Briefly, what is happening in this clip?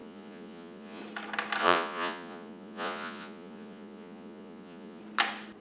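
Scattered clicks, knocks and rustles of hand tools and parts being handled during hands-on work.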